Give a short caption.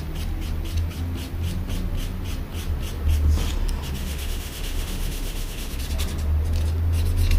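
Felt-tip marker scratching in quick back-and-forth strokes as it colours thin wood, over a low steady hum.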